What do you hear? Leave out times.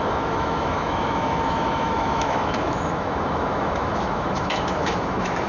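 Mercedes CLK W208 cabriolet's electro-hydraulic soft top in motion: several clicks and clunks from the top's mechanism.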